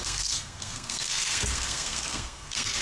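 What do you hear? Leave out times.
Clear plastic zip bag rustling and crinkling in several short bursts as it is shaken out, with small beads pattering into a metal bowl.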